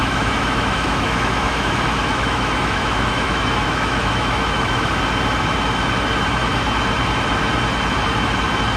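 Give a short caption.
Metal lathe running while a carbide insert tool turns a metal bar: a steady machine whine with cutting noise.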